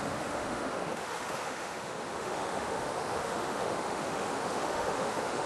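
Whitewater river rapids rushing, a steady even noise.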